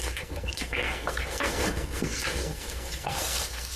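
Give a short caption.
Close-up eating sounds: people chewing and slurping spicy beef soup, with scattered clicks of utensils.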